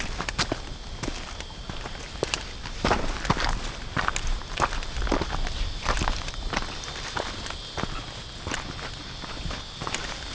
Soundscapes > Nature
Footsteps walking bush-walk hike summer australia